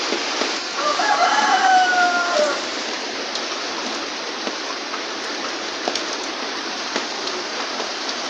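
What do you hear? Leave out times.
Steady rain falling, an even hiss with scattered drop ticks.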